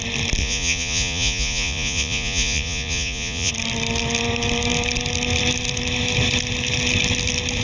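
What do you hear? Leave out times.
Suzuki GSX-R1000's inline-four engine running at a steady cruise, heard from the rider's seat over wind and tyre hiss on a wet road.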